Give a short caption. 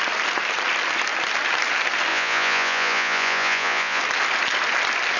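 Audience applauding, a dense, steady clapping that does not let up.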